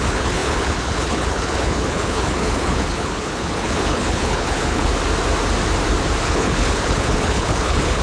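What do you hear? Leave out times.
Steady rushing noise of wind and sea on a moving ferry's deck, the wind buffeting the microphone.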